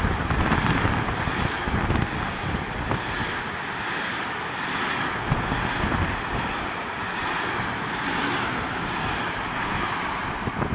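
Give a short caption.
Freight train running through a station.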